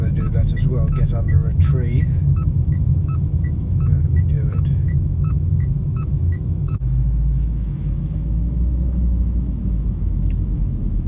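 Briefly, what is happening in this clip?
Road and engine rumble inside a moving car's cabin.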